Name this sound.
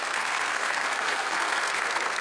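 applause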